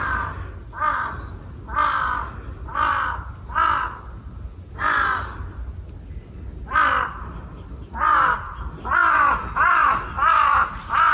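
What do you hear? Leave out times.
A crow cawing over and over, about twenty calls in a row.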